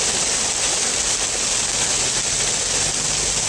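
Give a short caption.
Fountain water jets spraying up and falling back into the basin: a steady, rushing hiss of splashing water.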